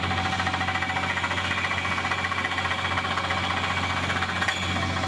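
Water well drilling rig and its air compressor running steadily, a continuous engine sound with a fast knocking rhythm. A single sharper knock comes near the end.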